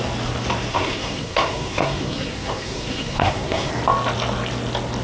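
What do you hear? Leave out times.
A spoon clicking and scraping against a metal pan at uneven intervals as tomato sauce is stirred into a simmering curry, over a steady low hum.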